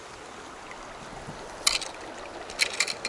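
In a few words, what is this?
river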